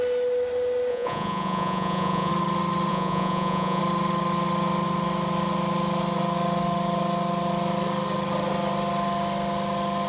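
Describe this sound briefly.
Charcoal extruder and cutting machine running with a steady motor hum and whine.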